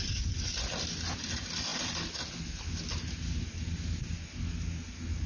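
Galvanized steel wire being fed by hand up a steel T-post through plastic insulators, making faint irregular scraping, rustling and light clicks, with pepper leaves brushing. A low steady hum runs underneath.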